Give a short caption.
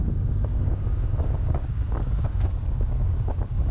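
Heavy wind noise on a helmet-mounted action camera's microphone from riding a motorcycle: a steady low rumble with frequent short crackles.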